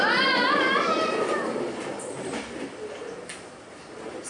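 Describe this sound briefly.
Hard plastic wheels of a ride-on swing car rolling and rattling across a tiled floor as the rider pushes it along with her feet, in two long runs with a quieter stretch later. A voice makes a few short wordless sounds over it.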